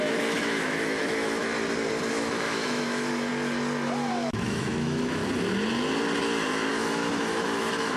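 Lifted pickup-truck engines revving up and held at high rpm, pulling against each other in a chained truck tug-of-war. The revs climb for about a second and then hold steady, twice, with a sudden break about halfway.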